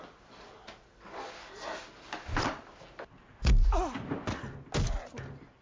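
A staged fight scuffle: a series of heavy thumps and bangs of bodies against a door and the floor, the loudest about three and a half seconds in, with a short falling cry just after it.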